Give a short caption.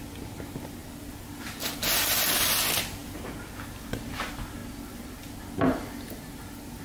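Handling noises as seasoned raw chicken wings are laid into an air fryer's nonstick basket.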